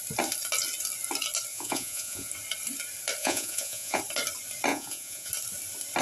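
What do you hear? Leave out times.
Sliced shallots sizzling in hot oil in a metal pan, with a steady hiss, while a spatula stirs them and scrapes and taps against the pan in frequent irregular clicks.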